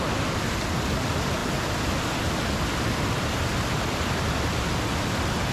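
Monsoon-swollen waterfall: a loud, steady rush of falling water.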